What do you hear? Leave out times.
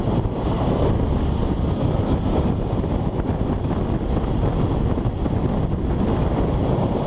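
Heavy wind buffeting on a helmet-mounted GoPro's microphone at road speed on a motorcycle, a dense rumbling rush that buries the engine.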